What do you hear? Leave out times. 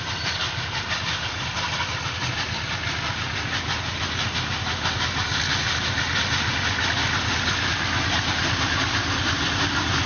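A doubleheaded train, a 48 class diesel-electric locomotive leading 36 class steam locomotive 3642, approaching with a steady low engine rumble that grows louder as it nears.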